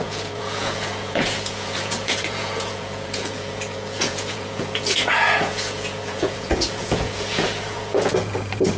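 Scattered light clicks and knocks over a steady low hum, with a brief rustling hiss about five seconds in.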